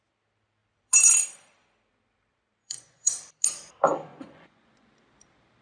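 A single ringing metallic clink about a second in, then four sharp hammer blows on a steel pin punch set in the rusty antique lock plate held in a vise, driving out the pins that hold the plates together; the blows come about a third of a second apart and the last is the heaviest.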